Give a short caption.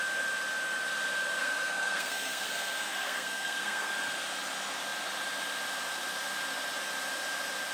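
Hot-air welding blower running steadily: an even rush of air with a constant high whine.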